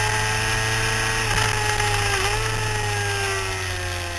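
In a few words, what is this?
motorcycle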